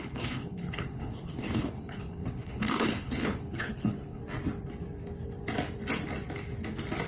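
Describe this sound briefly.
Leaves being peeled by hand off a sweet cabbage head, giving irregular crisp crunching and snapping as each leaf tears away from the stalk.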